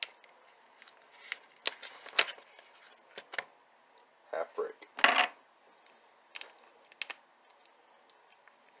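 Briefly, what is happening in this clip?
Foil wrapper of a cream cheese brick crinkling and tearing as it is unwrapped by hand, in short scattered bursts with quiet gaps between.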